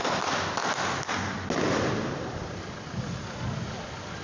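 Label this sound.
firecracker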